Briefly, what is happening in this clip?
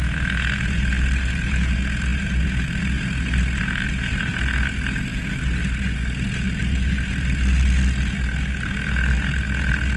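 Piper Warrior's four-cylinder piston engine and propeller running at take-off power during the roll along a grass runway: a loud, steady drone.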